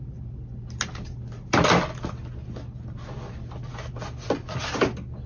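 Secateurs snipping through a basket pot: a loud crunching snap about one and a half seconds in, with smaller clicks and crackles as the pot and roots are worked apart.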